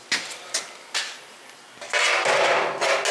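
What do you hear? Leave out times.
Freshly cut 2x2 square steel tubing being handled: a few light knocks.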